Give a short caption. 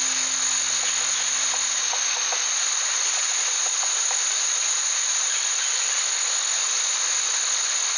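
Insects giving a steady, high-pitched trill.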